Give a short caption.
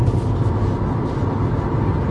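Tesla Model 3 driving, heard from inside the cabin.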